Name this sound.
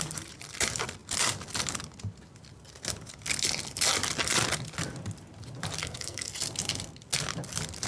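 card pack wrapper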